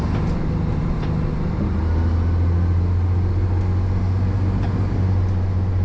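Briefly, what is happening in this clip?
Regio Shuttle diesel railcar running along the track, a steady low engine hum and wheel-on-rail rumble with a few clicks over the rails.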